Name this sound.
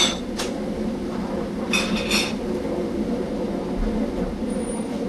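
dishes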